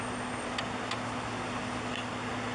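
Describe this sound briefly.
A steady low mechanical hum over a haze of outdoor noise, with a series of sharp clicks at irregular intervals.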